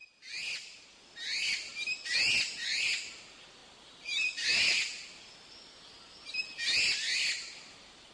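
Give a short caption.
White-winged magpie calling.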